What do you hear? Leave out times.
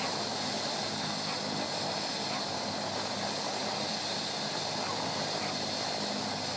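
Bell 427 helicopter's twin turboshaft engines and main rotor running steadily on the ground before takeoff: a continuous turbine whine over rotor noise, with no change in pitch or level.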